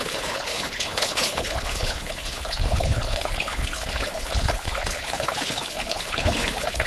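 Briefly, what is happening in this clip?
Water trickling and pouring steadily.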